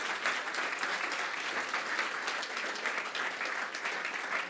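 Audience applauding in a lecture hall: many people clapping, thinning out a little toward the end.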